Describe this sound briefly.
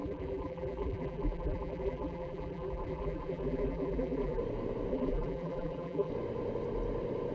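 Boat engine running steadily, heard underwater: a continuous hum with several steady tones.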